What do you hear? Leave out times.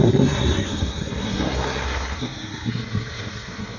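Thunder Tiger E620 electric RC helicopter flying on a 6S lipo pack: a steady high whine from the electric motor over rotor noise.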